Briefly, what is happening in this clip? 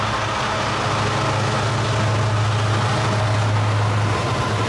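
WDG4 diesel locomotive's 16-cylinder two-stroke EMD engine drones as it runs past hauling a heavy freight train, with a high turbocharger whine that falls and fades away.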